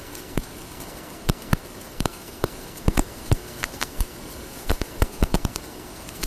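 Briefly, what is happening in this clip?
Static on an FPV goggles' recording.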